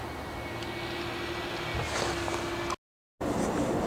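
Steady outdoor background noise with a faint steady hum and a brief click a little after two seconds. About three quarters of the way in, the sound drops out completely for half a second at an edit, then resumes slightly louder.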